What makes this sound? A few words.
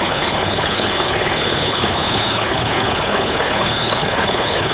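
fire engine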